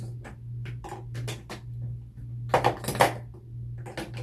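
Small makeup items, such as pencils and cosmetic containers, clicking and clattering against each other as they are rummaged through, with a cluster of louder knocks about three seconds in. A steady low hum runs underneath.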